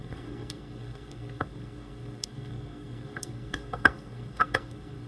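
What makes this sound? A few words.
lock pick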